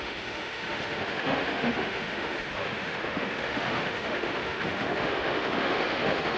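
Steady rushing background noise with no distinct events, rising slightly in level toward the end.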